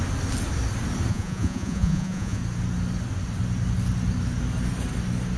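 Low engine rumble of a car on the road, growing louder from about a second in and holding steady.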